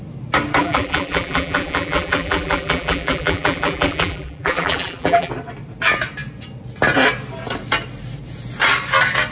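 Body hammer tapping a sheet-metal fender panel against a leather beater bag: a quick run of light, ringing taps, about seven a second for nearly four seconds, working out low spots. A few scattered knocks and rubs follow as the panel is moved on the bag.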